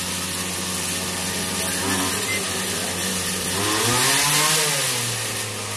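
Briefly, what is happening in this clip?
An engine running steadily in the background.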